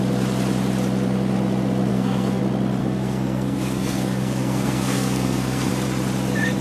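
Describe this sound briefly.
Fishing trawler's diesel engine running steadily, a low even hum, with water rushing along the hull.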